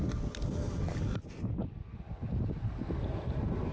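Wind buffeting the camera microphone as a fluctuating low rumble, with a few sharp clicks and rustles of handling in the first second and a half.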